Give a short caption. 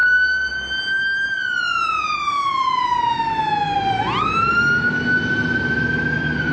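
Fire engine (water tender) running as it pulls out.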